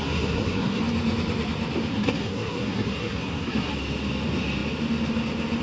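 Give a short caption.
Diesel engine of a Hyundai 215LC crawler excavator running steadily under load as it digs, swings and loads soil into a dump truck.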